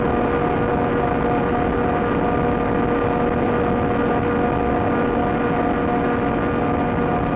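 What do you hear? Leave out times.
The AXN Floater Jet's electric pusher motor and propeller give a steady whine in flight.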